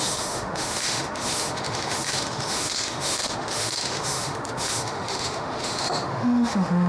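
Aerosol spray can hissing in short, quick bursts, about two a second, as paint is sprayed. The spraying stops about five and a half seconds in and is followed by a sharp click, the loudest sound, then a brief low hum.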